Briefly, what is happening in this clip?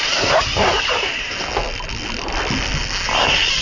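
Water lapping and slapping against the hull of a small boat, irregular.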